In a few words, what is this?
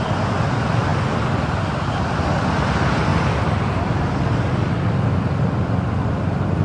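traffic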